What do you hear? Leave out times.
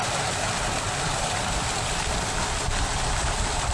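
An ornamental fountain splashes steadily, its water pouring and jetting into a basin.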